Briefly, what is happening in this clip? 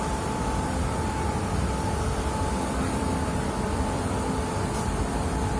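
Berlin S-Bahn electric train running, heard from inside the passenger car: a steady rumble of wheels on the track with a constant motor hum.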